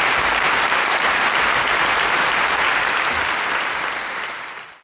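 Audience applauding, a dense steady clapping that fades out over the last two seconds and drops to silence near the end.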